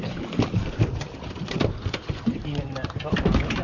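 Irregular knocks and thumps in a boat as a freshly caught fish is brought aboard and lands and moves on the deck, with low voices under it.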